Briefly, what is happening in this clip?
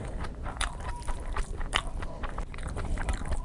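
Close-miked chewing and mouth sounds of a person eating biryani by hand: steady wet chewing and smacking with many small clicks.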